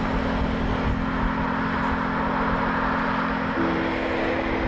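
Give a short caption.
A downhill longboard run at speed: wind rushing over the camera microphone and urethane wheels rolling on asphalt.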